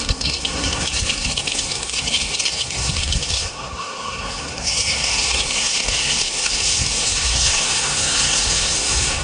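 Water hissing and spraying under pressure from a small electric water pump's outlet pipe as a hand tries to close off the pipe end: the pump builds strong pressure against the blockage. The spray eases briefly about three and a half seconds in, then hisses again at full force.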